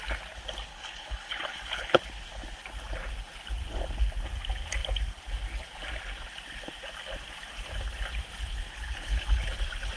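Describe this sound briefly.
Kayak paddling.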